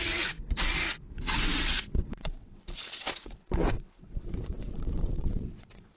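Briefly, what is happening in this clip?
Cordless drill/driver running in short bursts, driving screws into a plywood drawer box, in two groups of three or four runs.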